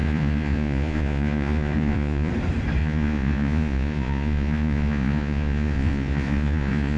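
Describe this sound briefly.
A freight locomotive's air horn sounds a chord.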